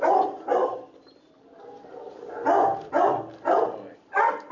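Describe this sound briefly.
Dog barking in rapid runs of several sharp barks, with short pauses between the runs.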